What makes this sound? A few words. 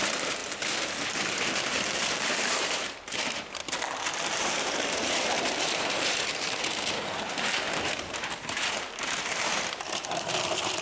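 masking paper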